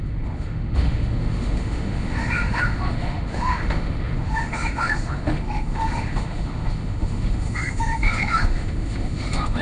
Yangpu District, Shanghai - The elderly and children
The elderly and children, from Xinjiangwancheng station to Wujiaochang station, Binaural recording, Zoom H6+ Soundman OKM II